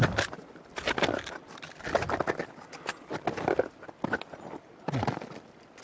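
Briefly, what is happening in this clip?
Boots crunching in snow with trekking poles planted, in a steady walking rhythm of footsteps.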